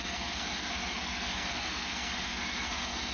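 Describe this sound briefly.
Large vertical band sawmill running steadily, its drive giving a constant machine sound with a fast low pulse underneath.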